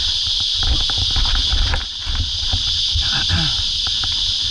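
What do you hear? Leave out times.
Mountain bike rattling and knocking over rocky singletrack: many short clatters and knocks from the bike and trail, over a low rumble of wind on the bike-mounted camera microphone and a steady high hiss.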